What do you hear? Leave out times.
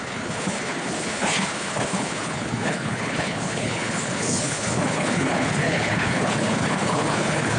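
Passenger coaches rolling past close by, the wheels clicking over rail joints with a few short squeals.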